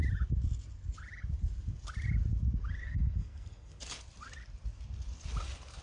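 A Muscovy duck calling: about eight short, high, falling peeps, spaced half a second to a second apart, over low thuds and rustling in the grass.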